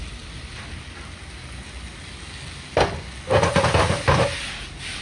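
Yakisoba noodles frying with a faint sizzle in a steel frying pan on a gas burner. About three seconds in the pan is knocked and shaken against the burner grate: one sharp clank, then a quick clattering run of knocks with a brief metallic ring.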